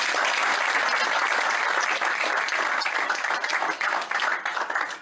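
A roomful of people applauding, many hands clapping at once, in response to the end of a speech. The clapping starts all together and dies away after about five seconds.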